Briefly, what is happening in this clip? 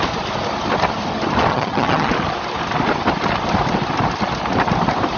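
Wind rushing over the microphone of a phone held at a moving vehicle's window, together with the vehicle's road noise: a steady rushing noise with irregular crackling gusts.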